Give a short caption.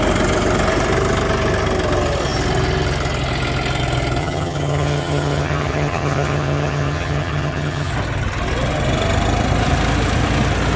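John Deere 5050E tractor's three-cylinder diesel engine running steadily while pulling a cassava planter, getting louder as the tractor comes closer.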